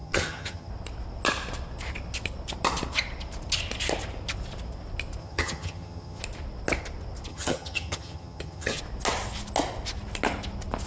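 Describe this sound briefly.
Pickleball rally.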